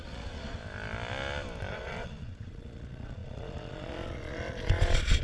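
Off-road engines of quad bikes and a motocross bike running and being revved, their pitch rising and falling in waves. About four and a half seconds in it grows louder, with low rumbles.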